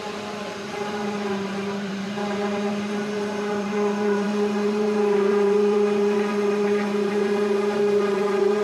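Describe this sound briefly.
CNC 3040 router's spindle running with a steady whine while its V-bit engraves lines into a wooden board.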